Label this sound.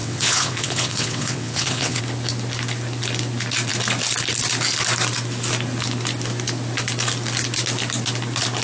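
card wrapper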